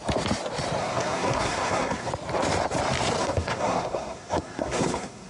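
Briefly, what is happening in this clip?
Scattered, irregular light taps and knocks.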